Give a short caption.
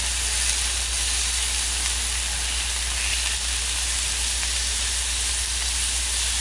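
Marinated chicken breast pieces sizzling steadily as they fry in hot oil in a pan.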